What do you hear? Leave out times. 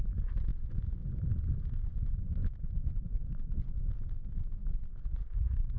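Wind buffeting the camera's microphone in a steady low rumble, with the hiss of snow spray, during a fast descent through deep powder snow.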